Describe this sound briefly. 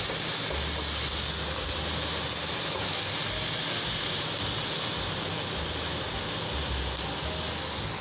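Chopped pork sisig sizzling steadily on a hot oiled sizzling plate over a gas flame, with a few light clicks of a spatula spreading it across the plate.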